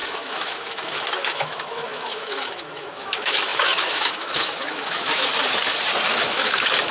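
Sharp clicks and knocks from a tractor cab's door and fittings being handled as someone climbs out of the cab, with a swell of rustling about midway.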